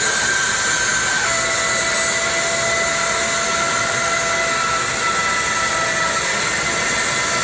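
Bandsaw resawing a thick board stood on edge: a steady whir of the blade in the cut, with a high thin whine over it.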